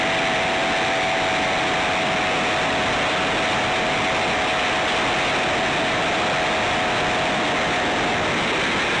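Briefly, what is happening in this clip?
Small two-stroke engine of a motorized bicycle running under way, buried in heavy wind noise on the microphone.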